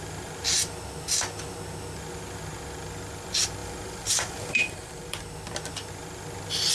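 Tim Holtz Tonic craft scissors snipping through a rubber stamp in short straight cuts, trimming close around the image: about eight separate short snips at irregular intervals, with one sharper click about four and a half seconds in.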